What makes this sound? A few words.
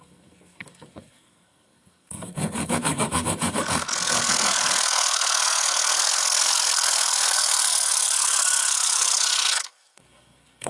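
chisel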